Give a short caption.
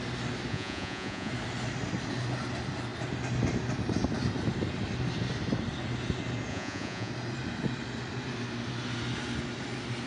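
Intermodal freight train cars, carrying containers and trailers, rolling past with a steady rumble of wheels on rail. Short clicks and knocks come and go throughout.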